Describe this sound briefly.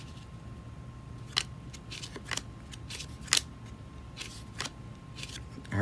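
Baseball trading cards being sorted by hand, the stiff cardboard cards slid apart and flicked against each other, giving a few scattered sharp clicks.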